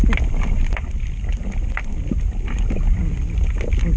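Underwater sound picked up by a handheld camera in its housing while freediving: a steady low rumble of water moving against the camera, with a few sharp clicks, the clearest about two seconds in.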